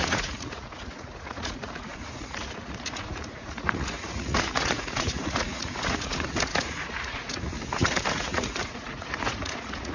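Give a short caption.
Mountain bike riding fast down a dirt forest singletrack: continuous rushing tyre and trail noise with frequent rattles and knocks from the bike over roots and bumps.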